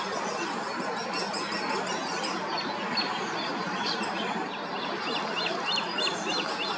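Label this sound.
songbird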